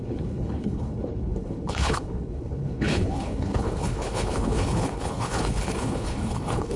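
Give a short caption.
Paper baking-cup liner crinkling and rustling as it is handled and folded up.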